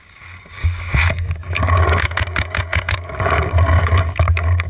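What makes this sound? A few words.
paintball marker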